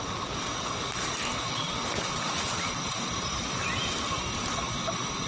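Steady insect chorus with a background hiss, several high tones held level throughout, and a few faint clicks.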